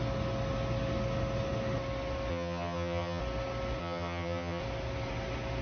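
Lochinvar commercial gas-fired hot water boiler running and firing, with a steady whine from its newly replaced inducer fan motor over a low hum and an even rush. The new inducer motor is working and the boiler is heating.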